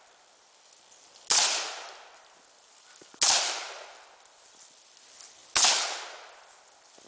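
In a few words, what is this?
rifle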